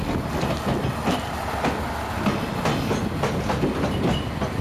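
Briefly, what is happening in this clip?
Siemens Desiro diesel multiple unit passing, its wheels clicking irregularly over rail joints and points with the diesel running underneath.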